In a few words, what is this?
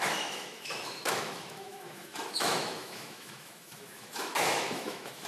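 squash ball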